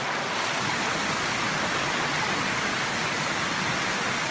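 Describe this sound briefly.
A rocky mountain creek rushing over stones and small cascades, a steady flowing-water rush.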